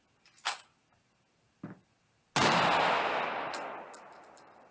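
A single 9mm carbine shot, loud and sharp, just under two and a half seconds in, its echo dying away over about two and a half seconds. Before it come a sharp click about half a second in and a fainter knock, the sound of the gun being handled.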